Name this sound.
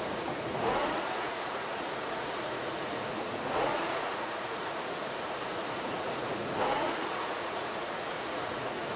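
rowing machine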